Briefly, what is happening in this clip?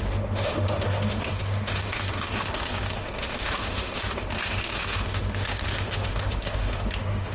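Packaging of Lemona vitamin C powder sachets crinkling and rustling as the packs are handled and unwrapped, with irregular crackles and occasional tearing.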